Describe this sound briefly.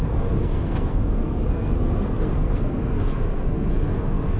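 Steady low rumble of a Boeing 777-300ER cruising, heard inside the cabin's lavatory.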